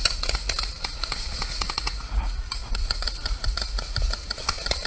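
Paintball fire: rapid, irregular sharp pops and cracks from paintball markers shooting, several a second, some louder than others.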